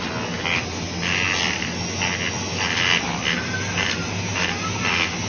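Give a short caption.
Small vibrating wire-tined head massager buzzing steadily as it is rubbed over a beagle's fur, with short scratchy bursts whenever the tines are pressed and dragged.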